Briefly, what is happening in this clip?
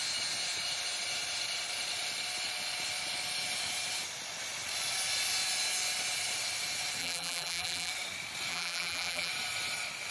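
Angle grinder with an abrasive disc grinding a steel differential spider shaft in a lathe: a steady high whine with grinding hiss.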